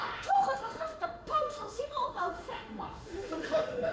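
Stage dialogue between actors, with chuckling laughter.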